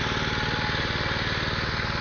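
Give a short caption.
A walk-behind tractor's engine running steadily as the machine puddles a flooded rice paddy, churning the wet soil into mud.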